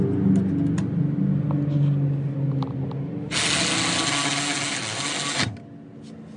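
A steady hiss, the loudest sound here, starts about three seconds in, lasts about two seconds and cuts off abruptly, after a faint low hum.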